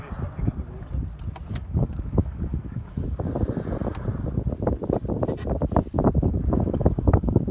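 Wind buffeting the microphone in an open boat on the sea, an uneven rumble with many small knocks and gusts, with water lapping at the hull.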